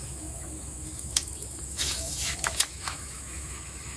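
Steady high-pitched insect buzzing at the riverside, with a few sharp clicks and a short hiss around the middle from a fishing rod and spinning reel being handled.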